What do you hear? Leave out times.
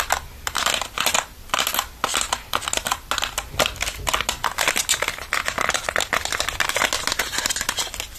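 Long fake nails tapping and scratching on a cardboard box of press-on nails with a clear plastic window, giving a dense, irregular run of clicks, scratches and crinkles with a few brief pauses.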